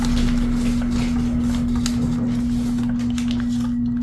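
Sheet of continuous-feed computer paper rustling and crinkling in light, irregular ticks as hands fold and crease it into a paper airplane, under a steady low hum.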